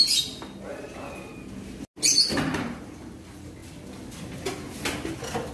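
Parrots squawking in an aviary: two loud, harsh calls, one near the start and one about two seconds in, then softer calls, over steady bird chatter.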